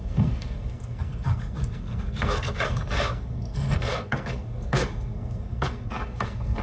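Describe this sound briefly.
Kitchen knife slicing and dicing tomato and green onions on a plastic cutting board: irregular taps of the blade against the board.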